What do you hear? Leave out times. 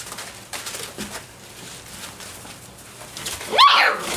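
Doberman puppies scrabbling and rustling in wood-shavings bedding, with soft puppy whimpers and grunts.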